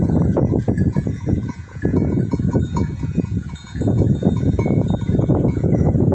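A grazing flock of sheep and goats, with small metal bells clinking over a rough, rustling noise that drops away briefly twice.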